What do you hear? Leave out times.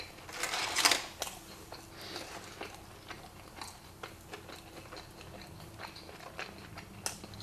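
Close-miked eating: biting into and chewing a carne asada taco in a soft flour tortilla, with many small wet mouth clicks and smacks.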